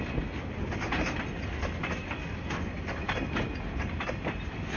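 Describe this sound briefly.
Diesel-hauled milk train of tank wagons passing close by, the wheels clicking over rail joints in an uneven rhythm, with thin high squeals now and then.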